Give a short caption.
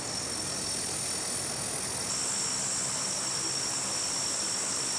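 Lockheed C-130H Hercules' Allison T56 turboprop engines running with propellers turning: a steady, even noise with a high turbine whine.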